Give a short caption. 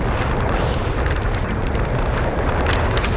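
Wind buffeting a GoPro's microphone while a bicycle rides at about 35 mph: a loud, steady, unbroken rumble with a rushing hiss above it.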